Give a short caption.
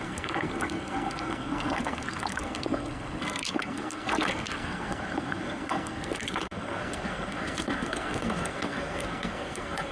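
Water splashing and sloshing in irregular bursts over a steady trickling background.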